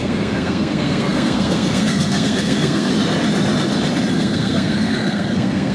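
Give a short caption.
Freight cars of a passing manifest train, mostly loaded gondolas and coal cars with some boxcars, rolling past close by. Their steel wheels make a steady, loud rumble and clatter on the rails, with a faint thin squeal above it.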